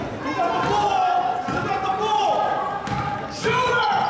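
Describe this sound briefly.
Basketball dribbled on a hardwood gym floor, among shouting voices of players and spectators, all echoing around the gymnasium.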